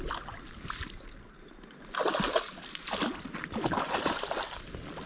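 Hooked trout splashing at the surface of a small stream as it is played in to a landing net, in irregular bursts from about two seconds in.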